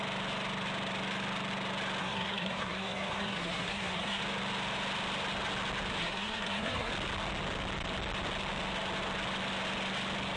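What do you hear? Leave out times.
Go-kart engine running loud and close, with a steady pitch that barely changes.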